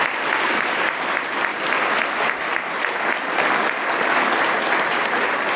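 Audience applauding, with one nearby pair of hands clapping steadily at about three to four claps a second above the crowd until about two-thirds of the way through.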